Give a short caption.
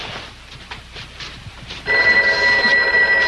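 Desk telephone bell ringing.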